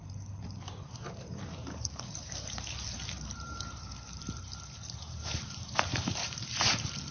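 Water showering from a watering can's rose onto broad squash leaves and wood-chip mulch: a steady spray that builds over the first couple of seconds and runs on.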